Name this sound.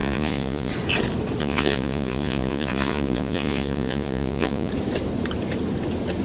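chewing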